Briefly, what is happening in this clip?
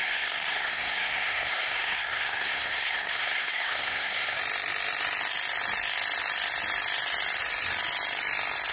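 Electric pet clippers buzzing steadily as they shave the fur from around a hot spot on a dog's head.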